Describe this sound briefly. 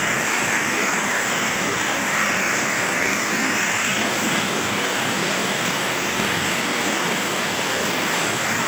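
Small waterfall cascading over rocks into a stream: a steady rush of water.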